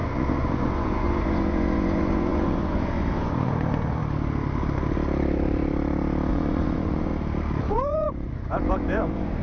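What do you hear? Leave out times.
Yamaha WR450 supermoto's single-cylinder four-stroke engine under way, its pitch rising and falling with the throttle, with wind rushing over a helmet-mounted microphone.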